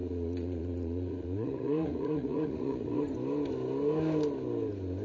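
Snowmobile engine running at low speed, its pitch rising and falling over and over from about a second in as it revs up and down, then settling back to a steady note near the end.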